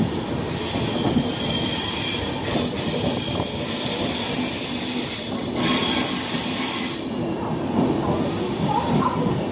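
Express passenger coach rumbling over the rails as it rolls slowly into a station platform, with a high wheel squeal that rises twice, about half a second in and again about five and a half seconds in.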